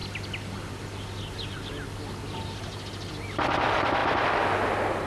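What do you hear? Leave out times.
Songbirds chirping.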